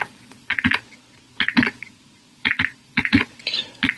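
Pen stylus tapping on a drawing tablet in small quick clusters of a few taps, about once a second, as dots are drawn.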